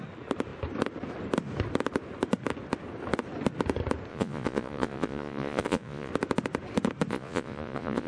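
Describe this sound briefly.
Fireworks display firing a continuous barrage.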